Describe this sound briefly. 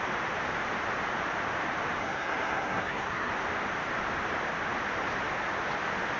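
A steady rushing noise that holds the same level throughout, with no speech.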